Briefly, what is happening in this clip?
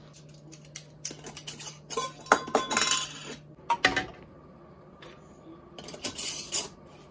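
Glass canning jars clinking and knocking against one another and the aluminum pressure canner as they are set in, in scattered bursts.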